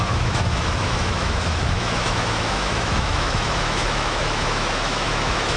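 Small waterfall spilling in a thin stream down a layered rock cliff and splashing onto the rocks below: a steady rush of falling water.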